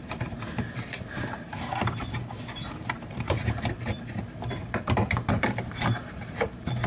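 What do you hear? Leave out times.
Handling noise from a Snap-On timing light being reassembled: irregular clicks and taps of its plastic housing and circuit board.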